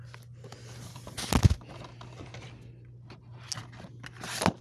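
Handling noise from a plastic DVD case and the phone filming it: rustling, with a dull thump about one and a half seconds in and a sharper knock near the end.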